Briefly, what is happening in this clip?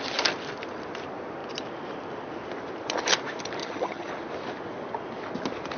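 Spruce branches rustling and brushing as a pole is dragged through them, with irregular twig snaps and knocks.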